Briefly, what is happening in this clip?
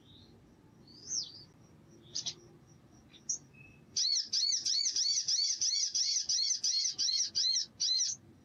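Male olive-backed sunbird singing.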